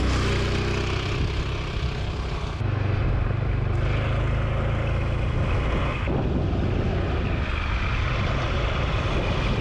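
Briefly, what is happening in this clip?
Rented motor scooter riding along a road.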